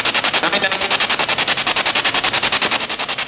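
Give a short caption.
Spirit box sweeping through radio stations: fast, even chopping static with brief scraps of voices, broken by a few short dropouts. One scrap is read as the word "come".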